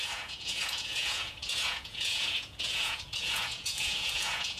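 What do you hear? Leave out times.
Dry peanut pods and empty shells rustling and crackling as a hand rummages through them in a woven bamboo basket. The sound is a dense run of quick, brittle clicks.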